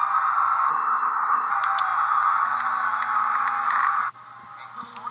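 A long, nasal, honk-like sound from recorded TV game-show audio, played back through a camcorder's small speaker. It cuts off suddenly about four seconds in.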